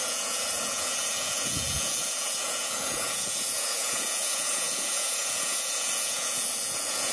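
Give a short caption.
Brazing torch burning with a steady hiss as its flame heats a copper line joint to unbraze it from a heat pump's reversing valve.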